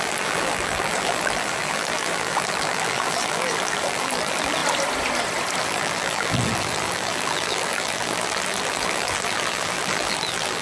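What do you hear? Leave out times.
Steady rushing of flowing water.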